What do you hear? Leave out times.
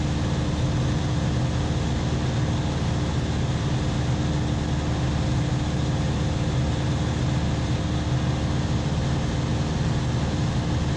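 Aircraft engine running steadily in flight: a constant loud drone with a steady hum that holds one pitch throughout.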